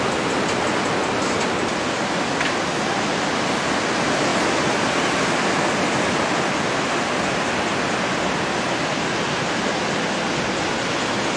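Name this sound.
ocean waves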